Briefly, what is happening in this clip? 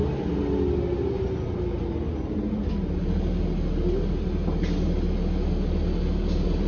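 Eldorado National Axess transit bus running, heard from inside the cabin: a steady engine and road rumble. Its pitch rises and falls a few times.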